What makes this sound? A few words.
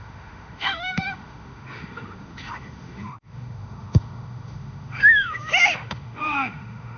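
soccer ball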